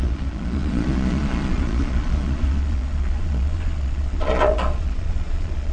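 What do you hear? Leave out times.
Ford truck's engine running at low speed as it creeps into a garage, with a few brief sharp noises over the steady rumble.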